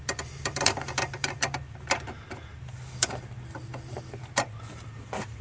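A 10 mm wrench turning loosened brake line fittings on a master cylinder, giving a quick run of light metallic clicks for about two and a half seconds, then a few single clicks, over a steady low hum.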